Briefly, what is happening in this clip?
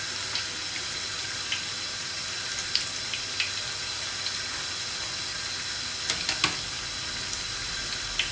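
Zucchini fritters frying in hot oil in a large metal pan: a steady sizzle, with occasional light clicks of a utensil against the pan.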